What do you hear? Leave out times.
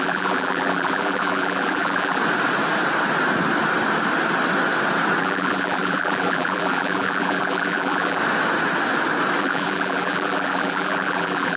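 Steady rain falling on a garden's leaves and grass, an even hiss.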